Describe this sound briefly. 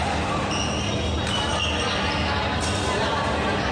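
Badminton play: racket strings hitting the shuttlecock again and again in sharp cracks, with players' footwork on the court floor, echoing in a large hall. A steady hum and background chatter from other courts run underneath.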